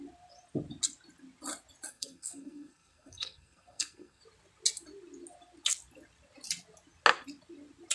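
Close-miked eating by hand: a string of sharp, wet clicks and smacks, the loudest about 7 seconds in, as fried dried milkfish is picked apart with the fingers and chewed, over soft low mouth sounds.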